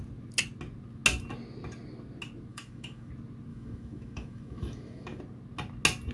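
Flush side cutters snipping the protruding component leads off the back of a circuit board: about ten sharp, irregular snips, the loudest about a second in and again near the end.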